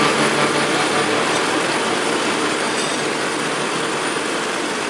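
Steady rushing noise of hot asphalt mix being tipped from a tipper trailer into a road paver's hopper, with heavy machinery running.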